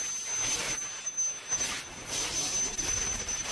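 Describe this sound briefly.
Kingtech K-210 G4 model jet turbine running: a steady rushing jet noise with a high compressor whine.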